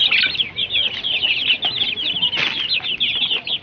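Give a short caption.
A flock of chickens in a wire-netted run.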